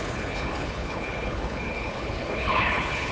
Paddington train station ambience
Ambient noise from Paddington train station, London. Featuring safety announcement, mask mandate announcement and train announcement. Recorded on iPhone 8. Edited with Audacity and ProTools
crowd, station, paddington, London, ambience, announcement, train, field-recording